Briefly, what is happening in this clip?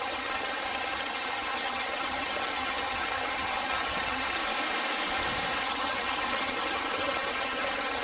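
Rushing water of a rocky mountain stream, a steady, even rush throughout.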